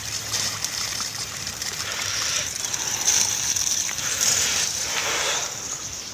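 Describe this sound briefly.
Rain-pipe irrigation hoses spraying fine jets of water over a field: a steady hiss of spray.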